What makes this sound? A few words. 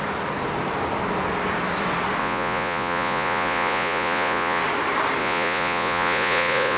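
vehicle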